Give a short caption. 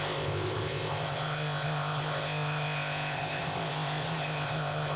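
Two-stroke chainsaw running at high revs while cutting into a tree trunk.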